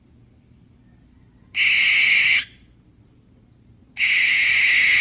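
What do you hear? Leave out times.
Owl screeching.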